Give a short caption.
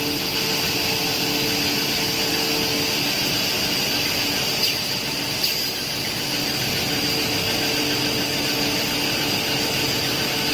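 A 2000 mm cast stretch film production line running: a steady machine hum and hiss with a couple of steady tones.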